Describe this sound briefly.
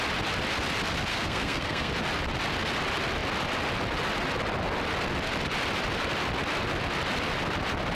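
Steady, loud wind rush on the microphone of a camera on a motorcycle at road speed, with the Yamaha XT600E's single-cylinder engine running underneath.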